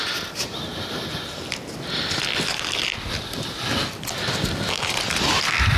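Packing tape pulled off its roll in two longer noisy stretches, about two and a half seconds in and near the end, and pressed onto a cardboard box, with crackling and sharp clicks from handling the cardboard.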